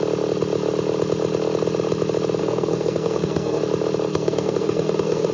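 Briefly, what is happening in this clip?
Homelite Super XL-925 82cc two-stroke chainsaw running under load as it cuts through a large log, its chain filed too aggressively so that it grabs and pulls hard in the cut.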